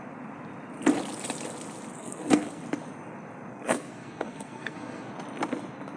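A few separate light knocks and slaps as wet trousers are laid out and spread flat on a board by hand, over a steady background hiss.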